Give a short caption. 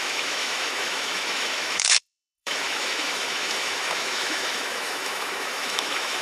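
Shallow creek water running steadily over rocks in a riffle.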